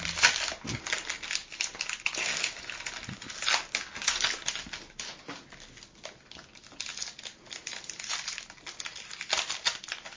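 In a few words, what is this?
card pack wrapper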